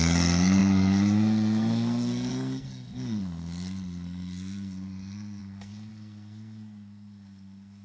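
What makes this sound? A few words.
car engine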